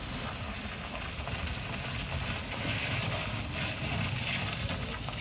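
A heavy truck's engine running with a steady low rumble, growing a little louder about halfway through.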